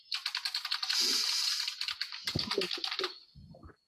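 Fast typing on a computer keyboard, heard over a video-call microphone: a quick run of keystrokes lasting about three seconds.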